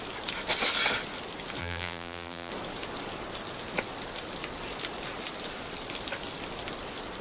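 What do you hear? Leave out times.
Steady, faint hiss of light rain with scattered small ticks.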